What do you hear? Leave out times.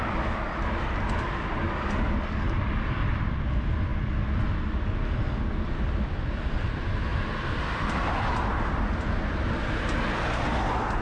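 Road traffic: cars passing, their noise swelling and fading several times over a steady low rumble.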